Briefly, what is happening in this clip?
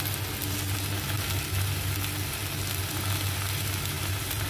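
Shiitake mushroom slices frying in a wok with a steady sizzling hiss over a low hum.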